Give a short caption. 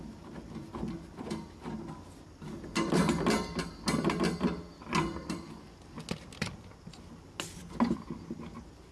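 Screwdriver working the screws and sheet-metal parts at the back of a small refrigerator: irregular metal clicks, taps and scrapes, coming in several busier clusters.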